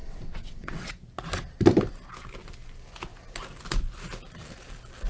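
Plastic shrink wrap being torn and crinkled off a sealed trading-card hobby box by a gloved hand: irregular crackling and tearing, loudest about two seconds in.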